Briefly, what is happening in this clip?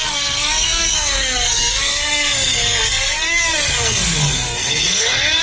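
Dremel rotary tool cutting into an ATM topper panel.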